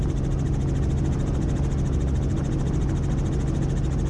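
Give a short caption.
Helicopter engine and rotor noise heard inside the cabin in flight: a loud, steady drone with a strong unchanging hum.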